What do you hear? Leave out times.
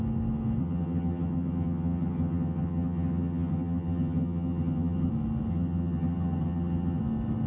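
Boeing 737-800 cabin noise in flight: its CFM56-7B jet engines and the airflow around the fuselage make a loud, steady rush, with a constant low hum and a few fainter steady tones above it.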